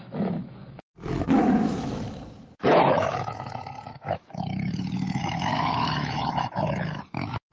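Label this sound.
donkey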